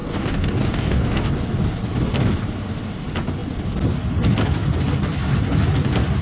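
A vehicle driving along a wet, rough road, heard from inside the cab: a steady low rumble of engine and tyres on the wet surface, with scattered light clicks and rattles.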